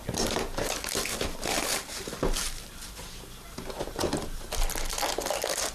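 A sealed box of trading cards being torn open and its wrapping crinkled, in two bouts of short crackles with a single light knock between them.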